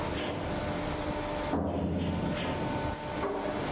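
Steady drone of a patrol ship's engines and deck machinery, a constant hum under broad noise. The sound changes abruptly about two seconds in.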